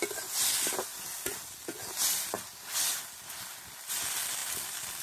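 Tomato-and-spice masala frying in oil in a metal kadai, sizzling in repeated surges as a metal spatula stirs and turns it, with several sharp clicks of the spatula against the pan.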